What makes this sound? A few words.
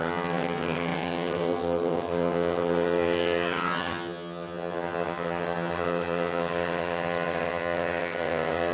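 moped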